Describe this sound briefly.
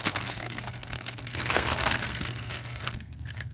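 Thin clear plastic bag crinkling and rustling as it is pulled open by hand and a necklace is drawn out.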